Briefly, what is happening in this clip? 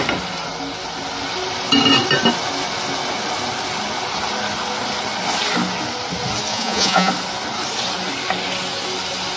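Prawns, onion and freshly added ground spices frying with a steady sizzle in a metal saucepan.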